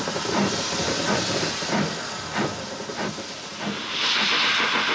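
Steam locomotive on the move, with a regular beat about every two-thirds of a second. About three-quarters of the way in, a loud hiss of steam sets in and covers the beat.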